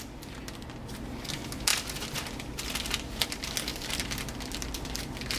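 Plastic anti-static bag crinkling in gloved hands as a processor is taken out of it, with irregular sharp crackles.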